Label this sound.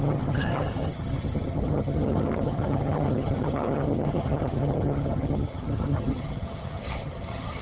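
wind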